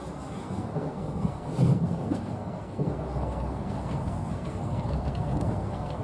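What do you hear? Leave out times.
Running noise of an InterCity 125 (Class 43 HST) Mark 3 passenger coach at speed, heard from inside the carriage: a steady low rumble of wheels and bogies on the track.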